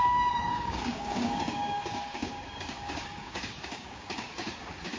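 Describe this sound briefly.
WAP-7 electric locomotive sounding its horn as it passes at speed.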